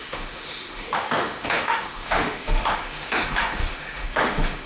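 Table tennis rally: the celluloid ball clicking back and forth, struck by paddles and bouncing on the table, about three hits a second, starting about a second in.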